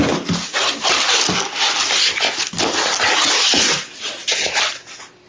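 Cardboard box and packing material rustling and scraping as a wrapped item is pulled out of the box, in a busy run of scuffs and crinkles that dies away near the end.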